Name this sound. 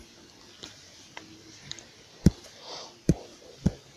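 touchscreen taps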